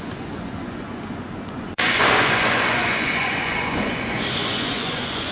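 JR West 201 series electric train pulling into a station platform: rolling noise and hiss with a steady high squeal from the wheels and brakes, starting suddenly about one and a half seconds in after a quieter stretch of station hum. The squeal drops to a lower pitch partway through.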